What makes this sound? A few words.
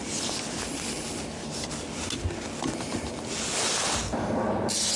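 spray paint can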